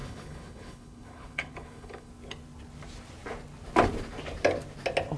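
Metal clicks and knocks of a wrench on the drain plug of a Porsche 356 transaxle as the plug is cracked loose, with a louder knock about four seconds in. A steady low hum runs underneath.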